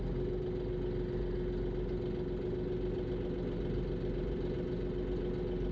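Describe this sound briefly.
Cab tractor's diesel engine running steadily under load, heard from inside the cab.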